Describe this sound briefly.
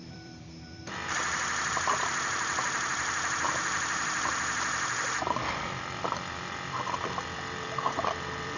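The electric fuel pump of a 6.0L Powerstroke diesel runs on key-on, purging air from the fuel system into the open, empty fuel filter housing.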